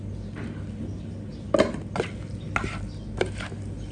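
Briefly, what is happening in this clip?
Black plastic spoon stirring and tossing sliced pork, shallots and herbs in a small nonstick pan, with irregular scrapes and sharp clicks of the spoon against the pan.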